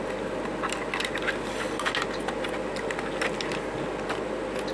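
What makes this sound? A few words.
plastic case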